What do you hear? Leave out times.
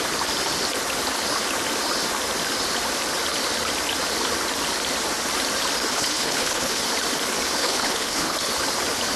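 Small forest waterfall splashing steadily over rocks into a pool, with many small splashes and drips ticking through the rush of water.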